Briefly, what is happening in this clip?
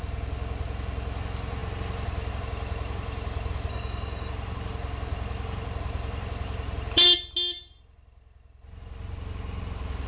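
BMW F800S parallel-twin engine idling steadily.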